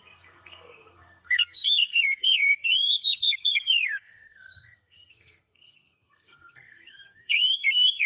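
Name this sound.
magpie-robin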